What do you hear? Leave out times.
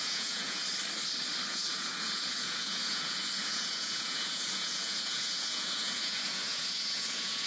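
Air ambulance helicopter running on the ground, its turbine giving a steady whine over a constant wash of engine and rotor noise.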